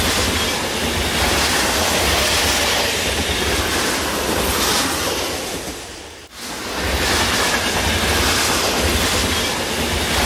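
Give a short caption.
Train running along rails, a steady rolling rumble and rattle of wheels on track.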